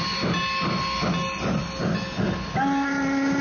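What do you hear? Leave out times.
Norfolk & Western 475, a 4-8-0 steam locomotive, passing under power.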